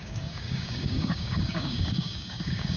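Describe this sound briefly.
German Shorthaired Pointer puppies growling and grunting in a tug-of-war over a toy.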